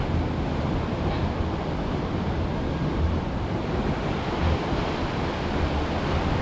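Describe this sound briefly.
Steady rush of water flowing through a river rapids ride channel around a round raft, with wind on the microphone.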